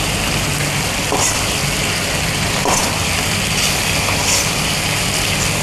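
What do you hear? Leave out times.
Metal spatula stirring and scraping chicken lollipops in a thick chilli masala in a wok, over a steady sizzle.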